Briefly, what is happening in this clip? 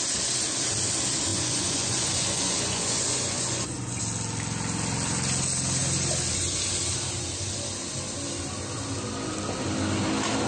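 Tamarind water squeezed by hand and poured into a hot clay pot of fried onion-tomato masala, a steady watery hiss as the liquid hits the pan.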